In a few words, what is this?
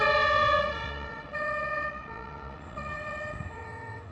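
siren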